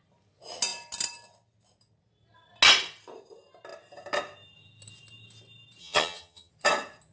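Crockery bowls and plates knocked and clinked as they are handled and set down on a stone countertop: a short clatter about half a second in, then four sharp knocks, one of them leaving a dish ringing for a couple of seconds.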